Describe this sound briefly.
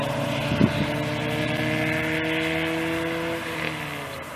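Honda Civic's D15B2 1.5-litre four-cylinder through an R&D thermal exhaust, driving away.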